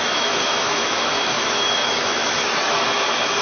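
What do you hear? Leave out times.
Powder coating booth in operation: the steady rush of the booth's extraction fan and the compressed-air powder spray gun, with a thin, steady high whine over it.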